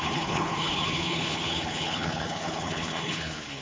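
Motorcycle engine held at raised revs at a steady pitch, with the revs dropping away near the end.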